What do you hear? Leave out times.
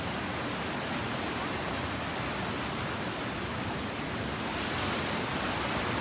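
The flooded Loing river rushing and churning in muddy white water: a steady, even roar of water.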